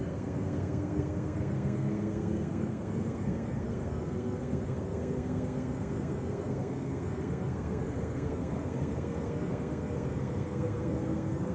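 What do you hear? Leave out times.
SNCF Z2N double-deck electric multiple unit Z 20831 (Z 20500 series) running under power. Its traction motors give several whining tones that rise slowly in pitch, one set after another, over a steady rumble as the train gathers speed.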